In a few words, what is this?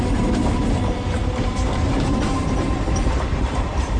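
train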